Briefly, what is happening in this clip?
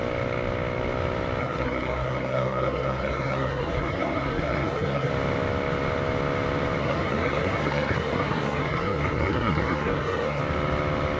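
Motorcycle engine running under way, with steady wind noise.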